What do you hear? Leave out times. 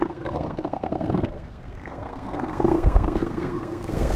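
Bull southern elephant seals calling repeatedly in a fight for the beach, loud throaty calls from open mouths.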